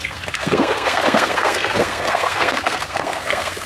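Shallow river water splashing and sloshing as legs wade and hands drag a heavy clump of water hyacinth through it. The splashes come thick and irregular, busiest in the middle and easing off near the end.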